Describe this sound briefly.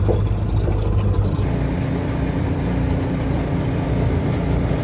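Engine and wind noise of a sea search. First a helicopter cabin's steady engine whine with several high tones over rotor noise.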